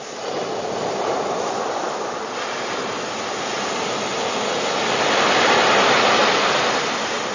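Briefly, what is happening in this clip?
Ocean surf breaking.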